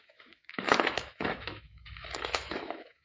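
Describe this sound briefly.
Hands squishing, kneading and pressing a thick slime, in irregular bursts of squelching with sharp crackling pops.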